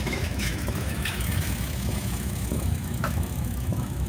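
Rainy street ambience: a steady low rumble with a high hiss, broken by a few scattered sharp clicks.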